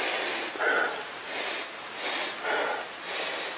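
A person sniffing several times in short, faint breaths close to the microphone, smelling a rotted neungi mushroom.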